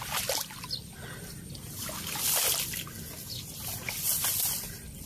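Wading through shallow swamp water and tall grass: several separate sloshing, swishing steps, one every second or two.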